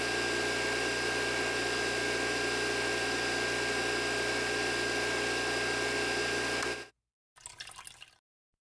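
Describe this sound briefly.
Small DC motor running steadily with a high whine, turning plastic pulleys through rubber-band belts.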